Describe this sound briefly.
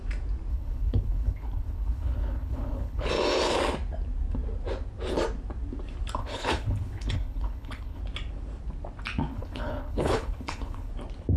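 A person chewing and biting beef bulalo meat and bone marrow close to the microphone: irregular wet clicks and smacks of mouth and teeth.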